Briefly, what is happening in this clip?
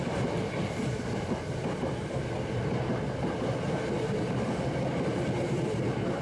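Hankyu 9300-series electric train running alongside the platform.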